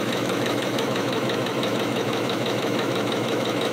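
Janome Skyline 6 sewing machine stitching a straight seam at a steady speed, its needle mechanism making a fast, even ticking.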